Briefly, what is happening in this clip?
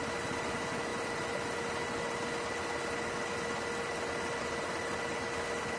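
Steady helicopter engine and rotor noise heard from inside the aircraft, a constant rushing with a steady whine on top.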